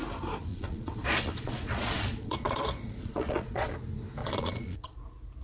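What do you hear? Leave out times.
Scattered clinks and taps of steel tweezers, a plastic jar and a small glass beaker being handled, as lumps of potassium sulfide (liver of sulfur) are picked out and dropped into the glass.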